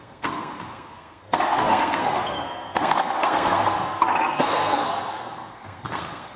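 Racquetball rally: the rubber ball cracking off racquets, walls and floor, a sharp hit about once a second, each one ringing on in the enclosed court.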